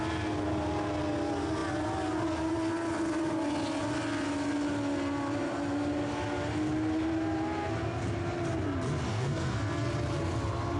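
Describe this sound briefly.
A pack of dirt-track race cars running laps together, several engines held at high revs, their pitch dipping and rising again as they back off for the turns and accelerate out.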